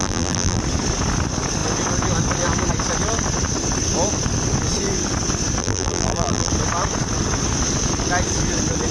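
Steady wind rushing over the microphone of a moving motorcycle, with the bike's engine and tyre noise underneath at road speed.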